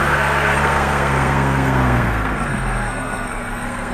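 Car engine and road noise heard from inside a moving car: a steady engine drone with a hum of tyres and wind, the drone easing off a little after two seconds in.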